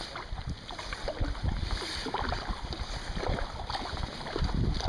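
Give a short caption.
Kayak paddle strokes: irregular splashes and drips of water off the paddle blades.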